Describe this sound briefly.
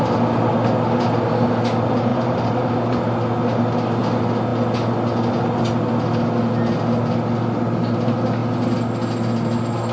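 Interior of a Solaris Urbino 18 III Hybrid articulated bus driving at steady speed: a constant hum from the drivetrain over road noise. A few brief clicks and rattles come from the cabin.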